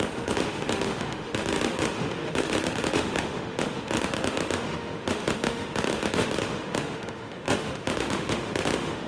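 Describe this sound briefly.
Fireworks going off at close range in a continuous barrage.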